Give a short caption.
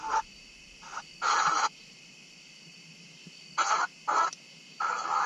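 Spirit box (ghost box) sweeping through radio stations: a steady hiss broken by about seven short, choppy bursts of radio sound and static.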